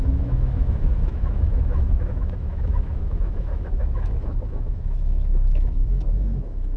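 A 1974 Plymouth Valiant driving, heard from inside the cabin: its slant-six engine running under a steady low rumble of engine and road noise.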